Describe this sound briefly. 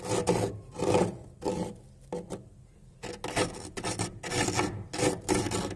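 A spoon scrapes thick, fluffy freezer frost in repeated scraping strokes that come in irregular clusters.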